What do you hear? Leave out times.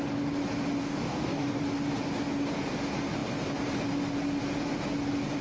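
Engine room machinery of a dual-fuel diesel-electric LNG carrier running continuously: a loud, steady rushing din with a constant hum at one pitch running through it.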